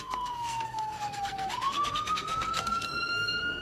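Scissors cutting down a sheet of construction paper in a run of quick snips. Behind them a siren wails, falling slowly in pitch and then rising again a little under halfway through.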